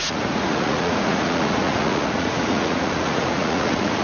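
Whitewater rushing steadily and loudly through a steep river rapid and waterfall drop.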